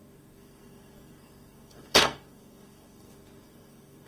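A single sharp click from a hand tool at the workbench about two seconds in, against quiet room tone.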